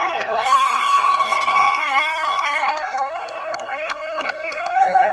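A crowd of people cheering and whooping, with several long held yells overlapping, as a wave of triathlon swimmers sets off into the water.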